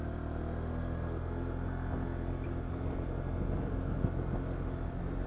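Arctic Cat 300 ATV's single-cylinder four-stroke engine running at a steady speed, its pitch holding level while riding.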